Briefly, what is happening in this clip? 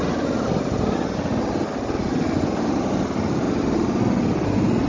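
Sea surf washing and breaking over the sand, with steady wind rumbling on the microphone.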